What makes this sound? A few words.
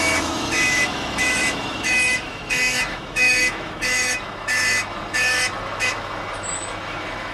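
truck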